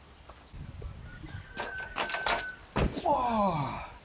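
Running footsteps on grass and take-off, then a heavy thump as a person lands a long front flip on a mattress about three seconds in, followed at once by a short cry falling in pitch. The landing is a rough one, not a smooth landing.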